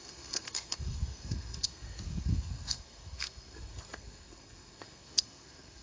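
Small metal clicks and taps of bolts and a motorcycle oil pump being handled and fitted against the engine crankcase. A low rumble runs between about a half and two and a half seconds in, and a single sharp click near the end is the loudest sound.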